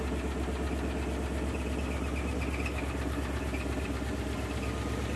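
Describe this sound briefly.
1972 Ford F-350 wrecker's engine idling steadily, running again on a newly fitted fuel pump.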